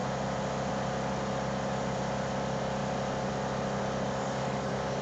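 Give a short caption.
Wood chipper's engine running steadily at speed, a loud even drone.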